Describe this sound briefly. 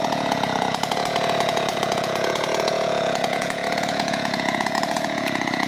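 Stihl MS070 two-stroke chainsaw running at high revs and cutting through a felled log.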